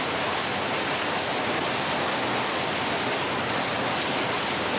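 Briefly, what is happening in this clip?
Steady, even rushing noise of wind and water around a moving glacier cruise boat, heard on its open deck.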